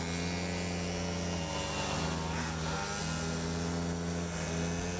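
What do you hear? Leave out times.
Gas Go-ped scooters' small two-stroke engines running while ridden, the pitch rising and falling again and again as the throttle is opened and eased off.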